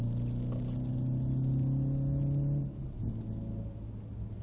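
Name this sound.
car engine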